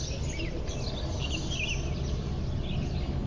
CILAOS centre - 20181101 0827-CILAOS ambiance sonore du au tourisme
Le problème c'est que c'est intermittent durant 5 à 7h de temps tout de même, plutôt que regroupé durant une tranche horaire limitée: attendre que ça passe signifie renoncer à la matinée entière et le calme durable ne revient jamais vraiment avant qu'il fasse couvert.
Cette ambiance sonore provoque un cumul de dégâts sur la nature et la société:
1: ça empêche les oiseaux endémiques de communiquer et défendre convenablement leur territoire en forêt face à une concurrence, en particulier avec le merle-maurice mieux adapté qu'eux au bruit: cet avantage ainsi donné au merle-maurice aide encore un peu plus les plantes envahissantes qui mettent en danger la forêt primaire.
2: ça induit un tourisme agressif et saccageur qui se ressent au sentier botanique. En présence d'un tel vacarme personne n'a idée de calmer des enfants qui crient ou d'écouter les oiseaux: le matin les familles avec enfants font beaucoup plus de dégâts car la nature n'est qu'un défouloir et rien d'autre.